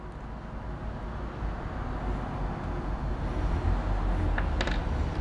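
Vehicle noise growing steadily louder, with a few light clicks about four and a half seconds in.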